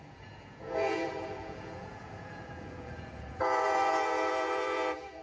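Diesel locomotive horn from the lead CSX GP38-3 sounding two blasts over the low rumble of its engine: a short blast about half a second in, then a longer, louder blast lasting about a second and a half near the end.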